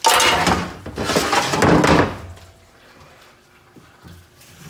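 Metal transmission parts being set down and shifted on a steel workbench: two loud clattering knocks and scrapes in the first two and a half seconds, then a few faint taps.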